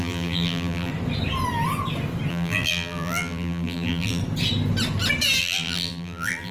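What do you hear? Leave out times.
Rose-ringed parakeets squawking and chirping off and on, with several short calls that rise in pitch, over a steady low hum.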